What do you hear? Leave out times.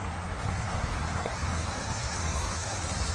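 Steady outdoor background noise, a low rumble under a broad hiss.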